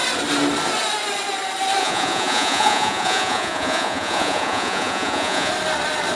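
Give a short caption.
Cheap handheld electric circular saw running and cutting through a plastic barrel.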